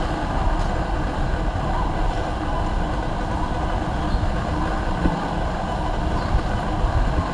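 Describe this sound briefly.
Busy warehouse store ambience: a steady low rumble with the indistinct murmur of shoppers' voices and a few faint knocks.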